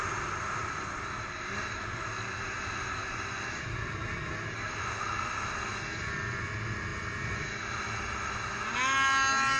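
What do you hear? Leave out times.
Polaris IQR 600 snowmobile's two-stroke engine running.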